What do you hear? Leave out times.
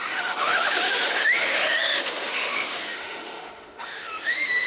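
Traxxas Stampede 4x4 VXL radio-controlled monster truck's brushless electric motor whining, its pitch rising and falling as it speeds up and slows down, with a hiss from the drivetrain and tyres. It swells and fades in about four loud passes as the truck drives toward and away from the listener.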